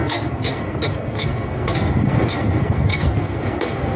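Metal spatula clinking and scraping against a steel wok as minced chicken is stir-fried, in irregular sharp strokes about two or three a second, over a steady low hum.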